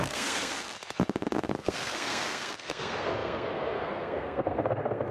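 Ground firework fountain hissing as it sprays sparks, with a quick run of crackling pops about half a second in; after that the hiss turns duller.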